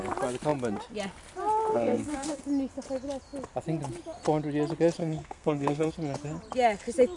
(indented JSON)
{
  "title": "Walk Three: Efford Manor House",
  "date": "2010-10-04 16:34:00",
  "latitude": "50.39",
  "longitude": "-4.11",
  "altitude": "72",
  "timezone": "Europe/London"
}